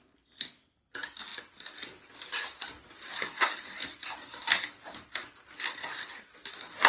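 Latex modelling balloon being twisted and squeezed by hand: an irregular run of rubber squeaks and crackles, after a single sharp snap about half a second in.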